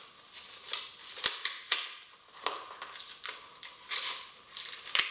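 A knife cutting through the plastic wrapping and tape of a shipping package: a series of short scratchy strokes with two sharp clicks.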